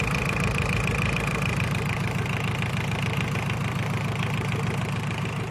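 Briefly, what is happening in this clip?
Yanmar 4JM four-cylinder marine diesel engine idling with a steady, even diesel clatter.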